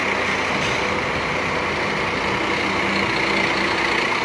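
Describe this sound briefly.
Large coach bus engine running as the bus is manoeuvred at low speed.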